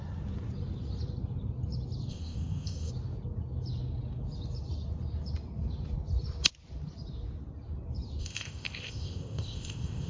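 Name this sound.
flint knapping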